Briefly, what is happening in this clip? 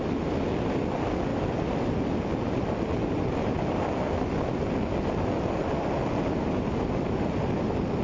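Eurostar EV97 ultralight's engine and propeller running at idle while taxiing, a steady dull rumble mixed with wind noise on a wing-mounted microphone.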